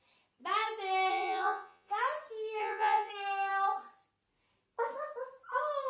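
Unaccompanied singing in a high, childlike voice: three long held phrases with short breaks between them.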